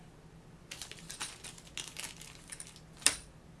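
Hands handling fishing tackle and line on a table: a run of light crinkles and clicks from about a second in, ending with one sharp click near the end.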